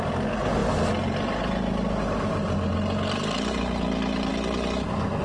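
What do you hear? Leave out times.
Tatra 813 8x8 truck's diesel engine running under load as the truck crawls through deep mud.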